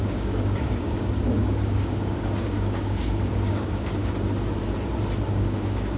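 Felt-tip pen writing on paper: faint scratching strokes over a steady low hum.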